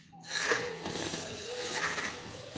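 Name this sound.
plaster scraping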